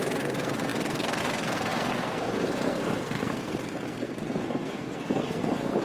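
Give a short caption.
Quad ATV engines revving hard, the revs rising and falling over and over, as the quads churn through a muddy water trench.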